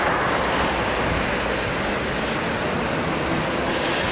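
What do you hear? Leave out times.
City street traffic with a Hess SwissTrolley 2 electric trolleybus approaching.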